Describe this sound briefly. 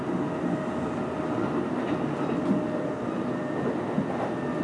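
Kintetsu 8800 series electric train with field phase control running between stations: a steady motor and gear whine over rumbling wheel noise, with sharp rail-joint knocks.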